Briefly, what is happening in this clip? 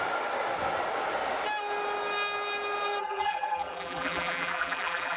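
A freight train of tank wagons rolls past with steady wheel-on-rail noise.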